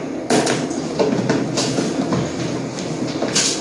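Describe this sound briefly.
Hard plastic parts of a child's ride-on toy motorbike being handled and screwed together: an irregular run of knocks, clicks and rattles of plastic, with a few louder knocks.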